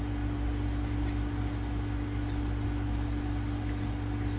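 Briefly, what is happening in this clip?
A steady low electrical hum, with occasional faint light ticks as a soldering iron and copper desoldering wick work solder out of a circuit board's through-holes.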